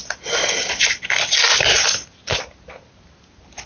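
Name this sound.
paper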